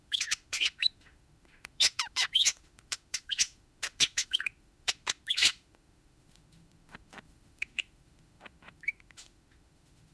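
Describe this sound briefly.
Budgerigar chattering and squawking at its reflection in a mirror.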